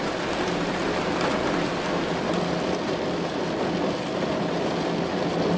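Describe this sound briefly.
Steady rain falling: an even hiss with a few faint drop ticks.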